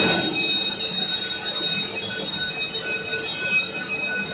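Fish feed plant machinery running: a steady mechanical drone with several constant high whining tones, a little louder in the first half second.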